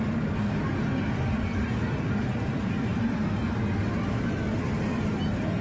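Steady din of a busy indoor amusement arcade: game machines running and people talking in the background.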